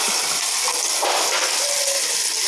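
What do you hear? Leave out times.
Onion paste sizzling as it is dropped into hot oil with fried spice powders in a kadai.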